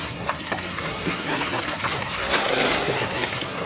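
Steady rushing noise of wind and water at the shoreline.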